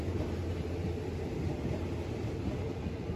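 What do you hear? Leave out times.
Thai passenger train carriages running past close by: a steady, loud noise of wheels on the rails.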